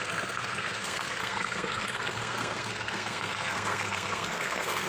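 Shallow stream water running and trickling steadily, with a couple of small splashes as hands feel about underwater.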